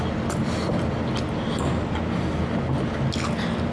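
A person eating chicken and rice: chewing and mouth sounds, with a few light clicks scattered through, over a steady low hum.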